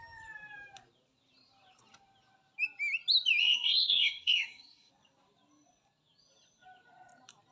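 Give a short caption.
Oriental magpie-robin (kacer) singing. It opens with a rapid run of high notes.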